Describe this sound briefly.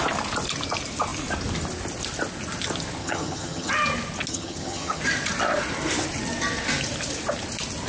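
Wet eating sounds made with the hands and mouth: rice squished and kneaded with the fingers, with smacking chewing.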